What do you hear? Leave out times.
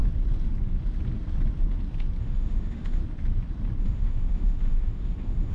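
Wind buffeting the microphone while riding a bicycle: a steady low rumble.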